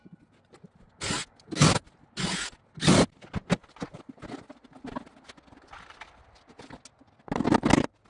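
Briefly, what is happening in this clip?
Cordless drill driving screws into wooden boards in a string of short bursts, with knocks and scrapes of wood being handled between them.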